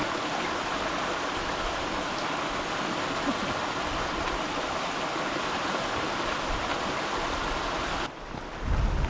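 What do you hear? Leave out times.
Small mountain-stream waterfall splashing into a rock pool, a steady rush of water.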